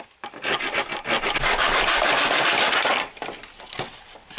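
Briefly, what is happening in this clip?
Hand saw cutting through dry split bamboo in long runs of fast strokes, broken by short pauses and shorter bursts of sawing.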